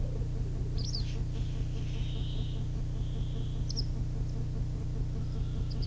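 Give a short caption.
Black grouse lekking: a continuous rhythmic bubbling coo from the displaying males, with several short hissing calls over it. A steady low hum lies underneath.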